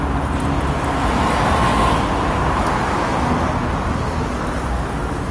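Street traffic noise: a steady rumble of cars, with one vehicle passing and swelling louder about one and a half seconds in.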